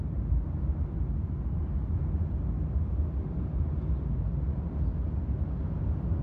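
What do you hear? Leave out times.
Steady low outdoor rumble with no distinct events, strongest in the bass and unchanging throughout.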